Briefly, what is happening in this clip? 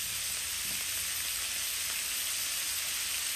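Pork pieces sizzling as they fry in a large metal wok, a steady hiss.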